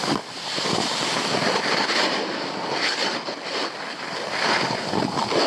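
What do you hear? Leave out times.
Wind rushing over the microphone of a camera moving fast down a ski slope, mixed with the hiss and scrape of edges on packed snow, surging and dropping with each turn.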